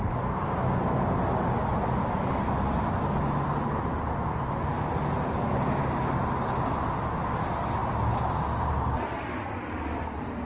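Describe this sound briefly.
Steady freeway traffic noise, tyres hissing on wet pavement over a low engine hum.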